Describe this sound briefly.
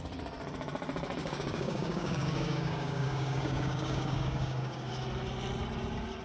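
Small light helicopter flying low overhead.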